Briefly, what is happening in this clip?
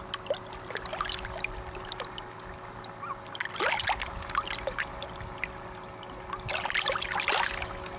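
Water trickling and splashing, with several louder splashes at irregular intervals over a steady low background.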